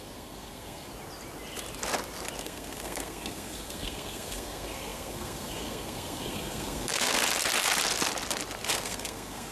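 Plastic bags rustling, and a handful of dry breadcrumb or biscuit meal dropped into a plastic groundbait bowl, the loudest rustle lasting about a second near the end. Faint birdsong throughout.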